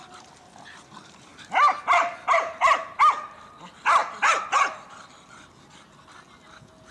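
Dog barking: five sharp barks in quick succession about one and a half seconds in, then three more after a short pause.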